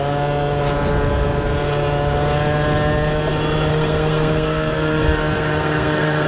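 Peugeot Jetforce scooter's two-stroke engine running at high, steady revs under way, the pitch rising in the first half-second and then holding level.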